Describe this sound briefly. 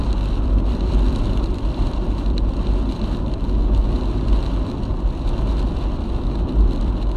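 Car driving on a highway: steady road and wind noise with a heavy low rumble.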